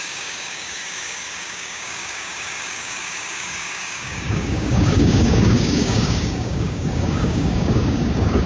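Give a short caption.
Steam locomotive at a platform.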